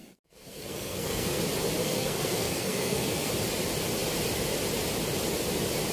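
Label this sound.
rushing water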